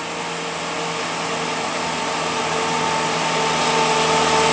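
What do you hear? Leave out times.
Heavy diesel truck engines labouring up a steep grade, one growing steadily louder as it comes close.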